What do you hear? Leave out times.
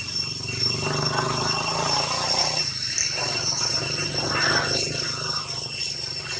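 Steady, high-pitched drone of insects.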